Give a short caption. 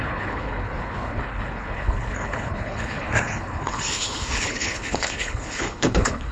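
VW Golf GT's four-cylinder petrol engine idling steadily with the bonnet open.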